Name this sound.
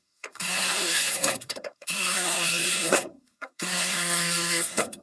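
drill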